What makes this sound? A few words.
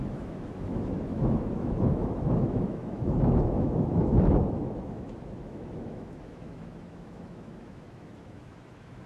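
thunder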